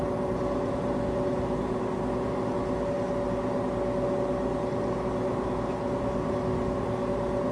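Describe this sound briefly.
Steady drone of a cable ferry's drive machinery under way.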